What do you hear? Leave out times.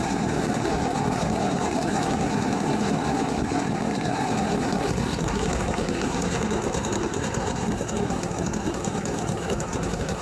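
1962 Evinrude Lark IV 40 hp two-stroke twin outboard running in a test barrel, its exhaust churning and bubbling the water.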